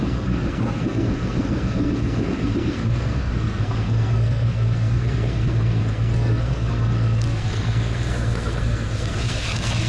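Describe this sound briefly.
A steady low rumble with no clear source throughout.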